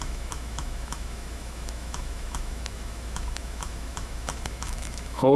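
Light, irregular clicks and taps, several a second, from the pen or mouse writing by hand on the screen, over a faint steady hum.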